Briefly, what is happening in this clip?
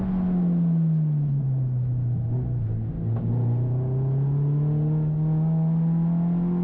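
Touring 4 race car engine at racing speed.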